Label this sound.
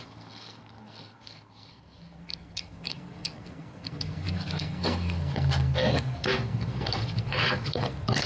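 clicks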